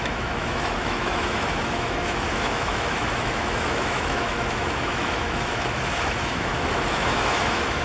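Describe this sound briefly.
Wind on the microphone and water along the shore, with a steady engine hum from a passing container ship and its harbour tug.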